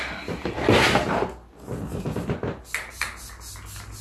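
Makeup setting spray misted from a pump bottle onto the face: a few short hissing sprays, the loudest about a second in.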